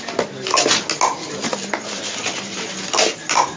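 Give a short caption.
Cardboard firecracker boxes being folded, pressed and handled by hand: irregular sharp taps, knocks and rustles.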